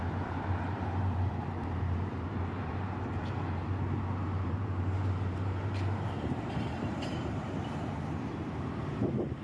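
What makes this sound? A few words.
road traffic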